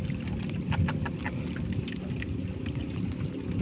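Steady low rumble of wind and water around a small wooden boat on open water, with scattered light clicks and taps.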